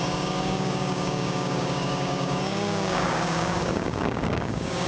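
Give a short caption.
DJI Phantom 2 quadcopter's brushless motors and propellers humming steadily in flight, picked up by the onboard camera, with wind buffeting the microphone.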